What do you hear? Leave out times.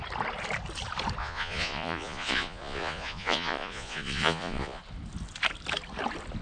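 Water splashing and lapping around a sea kayak as it is paddled.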